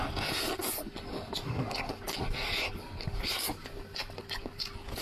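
Close-up eating sounds of a person sucking and gnawing at the end of a braised beef marrow bone and chewing the tendon from it, in irregular wet bursts with sharp clicks.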